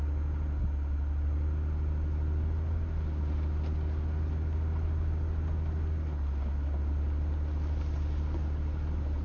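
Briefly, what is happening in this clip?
Vehicle engine running at low speed with a heavy low rumble.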